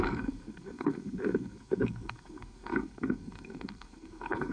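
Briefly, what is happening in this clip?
Water lapping and slapping against a stand-up paddleboard.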